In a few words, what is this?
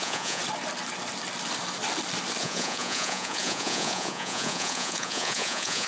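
plastic packaging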